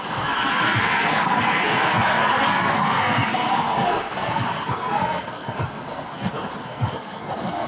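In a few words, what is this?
background voices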